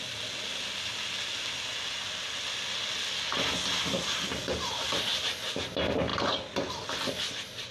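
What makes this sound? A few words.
stir-frying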